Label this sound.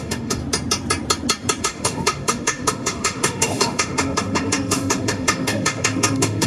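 chipping hammer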